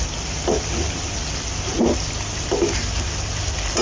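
Masala-coated chicken pieces frying in hot oil in a steel pan on full flame: a steady sizzle, with a few short knocks.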